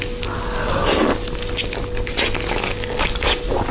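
Shell of a large soy-marinated tiger prawn being cracked and pulled apart by hand: a run of sharp, wet cracks and clicks, with a denser crackle about a second in.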